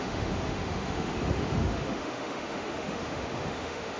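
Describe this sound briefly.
Mountain river rushing over rocks and rapids, a steady wash of water.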